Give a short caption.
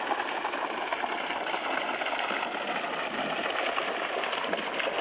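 Water pouring and splashing steadily, the outflow of a solar-powered irrigation pump, a continuous rush flecked with small crackles and splashes.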